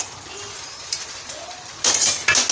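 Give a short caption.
Wooden spatula knocking and scraping against a frying pan in two short clattering bursts while rice vermicelli is pushed down into masala gravy.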